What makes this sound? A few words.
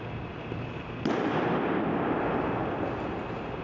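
catcher's mitt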